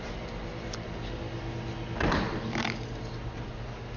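2014 Cadillac XTS trunk lid being opened: one sharp clunk of the latch releasing about two seconds in, then a few softer knocks, over a steady low hum.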